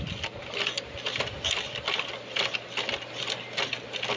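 Household Singer treadle sewing machine with no motor, turned by hand at the handwheel, stitching stretchy dry-fit cotton: its needle and feed clack unevenly, a few stitches a second.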